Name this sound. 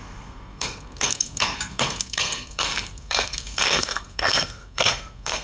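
hatchet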